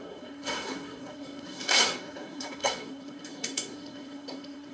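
Cookware clanking on a stovetop: a metal pan and pot knocked about, with lighter clicks of a utensil. One sharp clank about two seconds in is the loudest, and a few lighter knocks follow it over a steady low hum.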